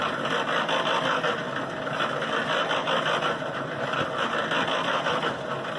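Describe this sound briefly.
Electric cement mixer converted to a carrot washer, running with its drum tumbling carrots and water against rubber plucker fingers.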